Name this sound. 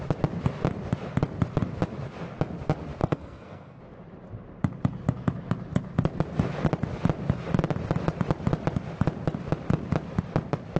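firework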